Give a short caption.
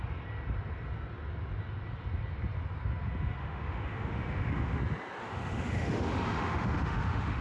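Distant Airbus A321 jet engines whining faintly on the runway.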